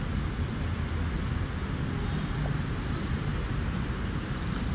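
Open-air outdoor ambience: a steady low rumble, with a brief high, rapid chirping trill about two seconds in.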